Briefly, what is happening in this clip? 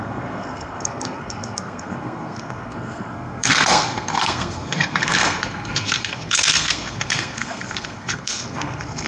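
Hard plastic clicking and rattling from a Bandai ThunderCats Thunder Lynx toy vehicle and its action figure as the figure is fitted into the cockpit.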